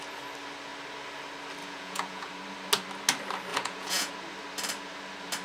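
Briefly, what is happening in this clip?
Scattered clicks, taps and rattles of a mobile phone and charger cables being handled and set down on a wooden desk, some in quick clusters, over a steady electrical hum.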